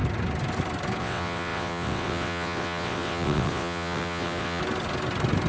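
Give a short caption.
Massey Ferguson tractor's diesel engine running steadily as it pulls a tine cultivator through the soil.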